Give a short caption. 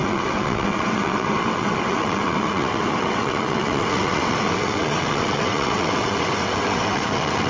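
Diesel engine of a single-drum road roller (soil compactor) running at a steady, even pitch as the machine rolls slowly over loose soil.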